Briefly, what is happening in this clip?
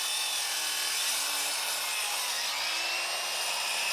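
Metabo KGS 18 LTX 216 cordless sliding mitre saw cutting through a wide timber board at a 45° bevel.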